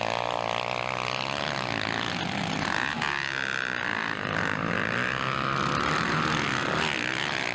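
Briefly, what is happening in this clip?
Motocross bike engines revving hard, pitch rising and falling as the riders accelerate and shift through the turns, with more than one bike heard at once.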